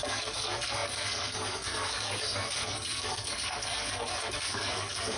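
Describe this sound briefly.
Water running steadily from a faucet into a sink, with irregular splashing as a cat's paw reaches into the stream.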